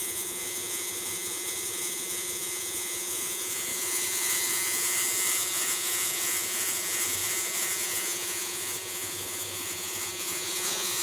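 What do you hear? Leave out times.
Lego Technic 8258 crane truck's electric motor and plastic gear train whirring steadily as the crane works, running on dying batteries.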